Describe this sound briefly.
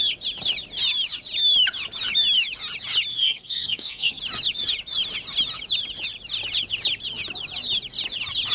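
A brood of four-week-old Light Sussex chicks peeping: many overlapping short, high chirps, each falling in pitch.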